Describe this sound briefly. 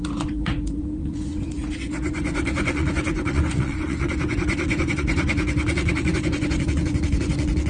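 Wax crayon scribbling back and forth on a paper colouring sheet.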